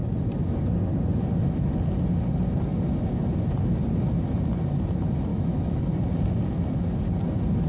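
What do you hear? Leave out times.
Airbus A380 cabin noise heard through the fuselage: a loud, steady low rumble of the airliner moving.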